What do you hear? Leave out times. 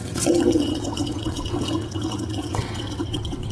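Thin stream of water from a kitchen faucet running steadily into a plastic water jug, with a few faint clicks.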